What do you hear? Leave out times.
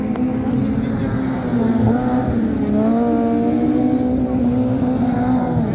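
Rallycross race car engines revving hard through a hairpin, the engine note climbing and dropping as the drivers lift, brake and accelerate out of the corner.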